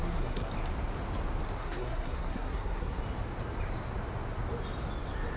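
Outdoor ambience: a steady low rumble and hiss, with small birds chirping here and there and a few faint clicks.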